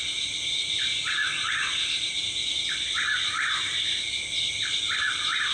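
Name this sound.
nightjar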